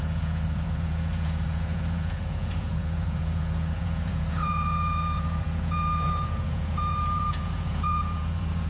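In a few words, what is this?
skid steer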